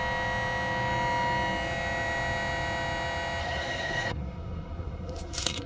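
Steady machine hum with several high whining tones over a low rumble; the tones cut off abruptly about four seconds in, leaving the rumble and a few short hisses.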